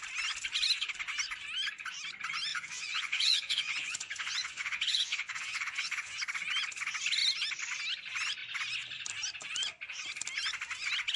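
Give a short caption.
A flock of yellow-vented bulbuls chattering at once: a dense, unbroken tangle of short, overlapping chirping calls. This is the noisy flock sound used as a lure call to draw in wild bulbuls.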